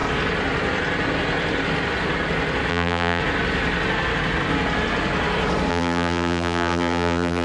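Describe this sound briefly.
T-40AM tractor's air-cooled diesel engine running steadily as the tractor drives over snow, heard from the driver's seat.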